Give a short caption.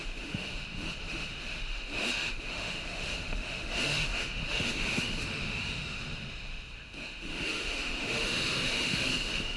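KTM EXC 300 two-stroke single-cylinder enduro engine under hard riding off-road, its pitch rising and falling again and again as the throttle is opened and closed.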